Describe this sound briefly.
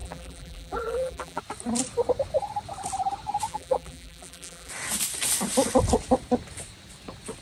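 Ameraucana hens clucking in several short bouts.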